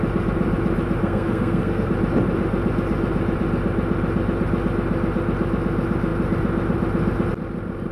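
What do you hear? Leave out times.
Passenger boat's engine running steadily, heard from on board.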